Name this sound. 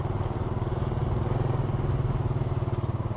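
motorcycle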